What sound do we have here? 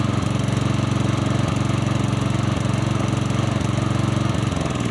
Sound effects > Other mechanisms, engines, machines
2007 era Briggs & Stratton Quantum 65 starting, sputtering, running and shutting off. This engine will most likely be parted (if there is anything good to part, honestly), since the valve seats are shot (hence the popping noises) and so is the cylinder. Recorded with my phone.
pop, sputter, engine, lawnmower, stall, lawn, run, starting, start, 4stroke, backfire, four-stroke, fourstroke, motor, machine, mower, stop